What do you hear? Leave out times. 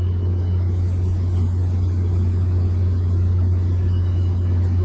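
Standing Tri-Rail diesel passenger train idling at the platform: a loud, steady low drone with no change in pitch or level.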